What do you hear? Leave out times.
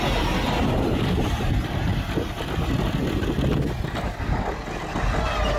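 Massey Ferguson 385 diesel tractor pulling a loaded trolley.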